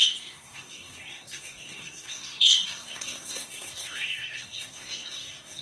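Fancy pigeons flapping their wings in a wire cage: two short, loud flurries, one right at the start and one a little before halfway, with softer rustling between.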